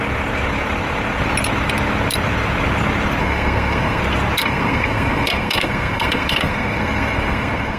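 A truck engine running steadily, with a series of sharp metal clicks and clinks as gear is handled in the bucket, most of them bunched together in the second half.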